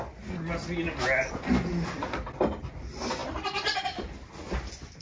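Nigerian Dwarf goats bleating several times, with a man's short laugh about two and a half seconds in.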